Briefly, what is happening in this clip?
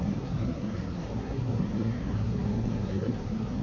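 Thunderstorm.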